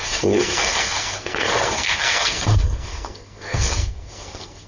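Bubble wrap crinkling and cardboard rustling as a bubble-wrapped LP is handled and laid down in its box, with a few soft thumps.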